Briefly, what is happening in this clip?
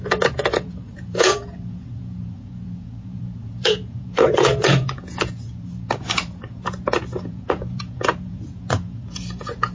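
Irregular clicks and knocks of a hard plastic charger adapter with a two-pin plug being handled and pushed against a wall socket, coming in small clusters, over a faint steady low hum.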